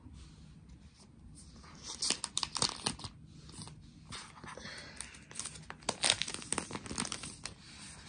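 Clear protective plastic film being peeled off a new laptop's aluminium underside: intermittent crinkling and tearing crackles, sparse at first and coming in clusters from about one and a half seconds in.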